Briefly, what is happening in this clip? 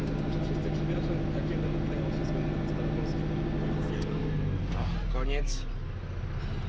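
Tractor engine running steadily, heard from inside the cab.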